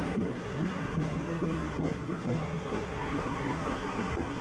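RER C suburban train running, heard from inside the carriage: a steady low rumble with a hum, and the wheels knocking over rail joints every half second to a second.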